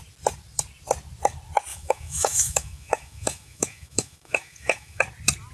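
Wooden pestle pounding red chilies in a mortar: steady, even knocks, about three a second.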